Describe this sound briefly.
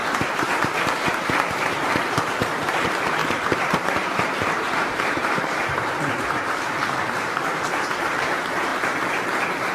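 Audience applauding: many hands clapping in a dense, even clatter at a steady level.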